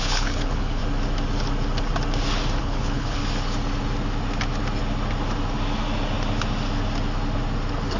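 Mercedes CLS 350's V6 idling, heard as a steady low hum inside the cabin, with a few light clicks from climate-control buttons being pressed.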